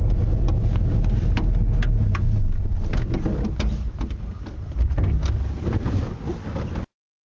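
Subaru 360 truck's small two-stroke twin-cylinder engine running at a standstill, heard from inside the cab as a loud low rumble that eases about three seconds in. Sharp clicks and knocks run through it as the camera is handled.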